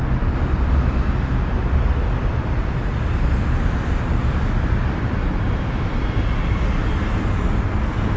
Triest, Via dell'Istria, Italy - traffic tunnel drone
tube resonances in the traffic tunnel below Via dell'Istria. The intense and almost violent drone at this place creates a sonic isolation to the listener, with strong physical impact.
(SD702, DPA4060)
Trieste, Italy, 6 September 2013